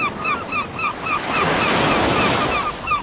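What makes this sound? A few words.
ocean waves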